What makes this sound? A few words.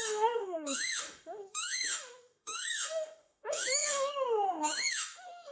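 squeaky toy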